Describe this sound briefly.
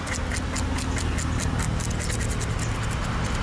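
Busy fish market noise: rapid clicking and knocking over a steady low hum, without clear speech.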